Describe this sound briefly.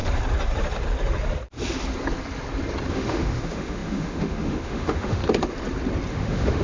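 Wind buffeting the microphone over choppy sea against a boat's hull.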